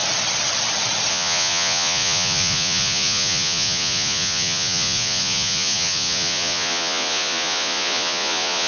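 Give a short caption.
Heavy rain falling steadily as a dense, even hiss.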